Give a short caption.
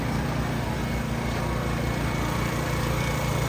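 A small engine running steadily at an even pitch, a constant low drone with no rise or fall, beside the lit procession floats.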